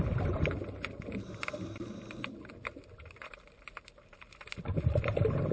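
Underwater sound through a camera housing: a low rush of moving water that swells at the start and again near the end, with scattered sharp clicks throughout.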